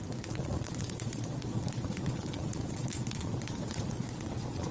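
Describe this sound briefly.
Wood fire crackling in a fireplace: a steady low rumble of flames with irregular sharp pops and snaps, a few of them much louder than the rest.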